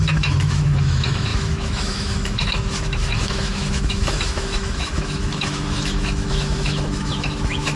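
A few light metallic clicks as a spark plug is handled and threaded by hand into a V-twin lawn mower engine's cylinder head. Under them runs a steady low drone, and birds chirp in quick rising notes in the second half.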